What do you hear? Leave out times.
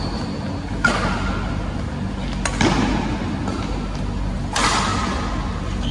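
Badminton rally.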